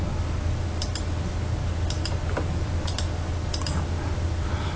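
Computer mouse clicking about five times, single clicks spaced roughly half a second to a second apart, over a faint steady low hum.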